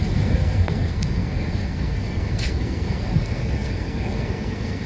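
Jet engines of a departing Air Force aircraft at take-off power, heard as a distant low rumble that slowly fades as the plane lifts off and moves away. A couple of short clicks come about a second in.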